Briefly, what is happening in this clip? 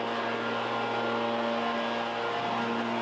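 Stihl BR700 backpack leaf blower's two-stroke engine running steadily, with the rush of air out of the blower tube as it blows dry leaves.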